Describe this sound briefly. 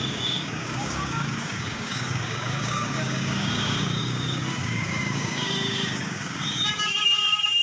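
Many voices talking at once against steady outdoor noise.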